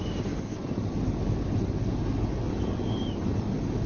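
Helicopter running on the ground with its main rotor turning: a steady, loud mix of turbine engine and rotor noise.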